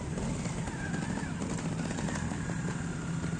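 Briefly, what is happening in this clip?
Single-cylinder trials motorcycle engine running at low revs, with a steady low beat as the rider picks through the section on small throttle openings.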